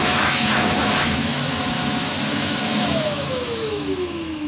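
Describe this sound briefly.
PHS Airstream Vitesse hand dryer starting with a quick rising whine and running loudly, its motor tone steady over a rush of air.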